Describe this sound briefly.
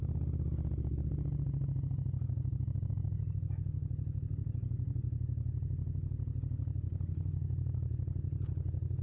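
Yamaha MT-07's parallel-twin engine running under way.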